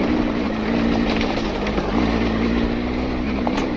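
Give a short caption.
Motorcycle engine running under way.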